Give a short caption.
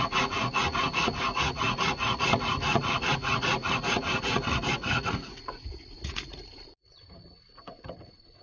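Hand saw cutting through a green bamboo pole in quick back-and-forth strokes.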